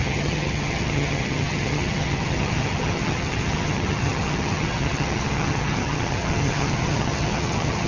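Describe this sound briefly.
Dam overflow spilling as a small waterfall in the monsoon.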